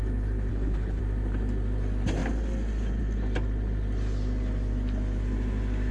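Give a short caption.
New Holland mini excavator's diesel engine running steadily as the machine digs.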